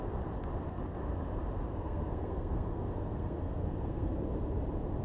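Wind buffeting the microphone of a camera set on the ground: a steady, rumbling noise with no speech over it.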